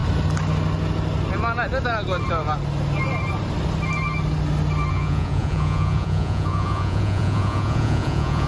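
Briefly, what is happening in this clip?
Heavy diesel truck engines running steadily under load as a flatbed carrier tows a dump truck that failed to climb the grade.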